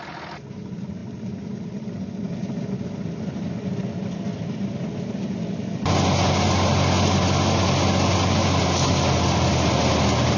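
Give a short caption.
Tractor engine running and driving a wheat thresher through its PTO shaft.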